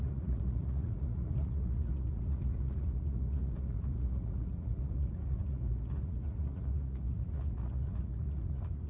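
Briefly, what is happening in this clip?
Cabin rumble of an Airbus A330-200 landing and rolling out on the runway: steady low noise from the engines and landing gear.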